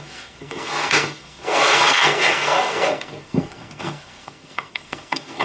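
A sharp plastic click about a second in, then a second or so of scraping and rubbing, and a few light clicks near the end, as a laptop's plastic palm rest is pried from its base with a plastic spudger.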